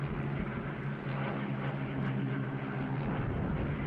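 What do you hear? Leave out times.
Propeller aircraft piston engines droning steadily, as of several planes flying in formation.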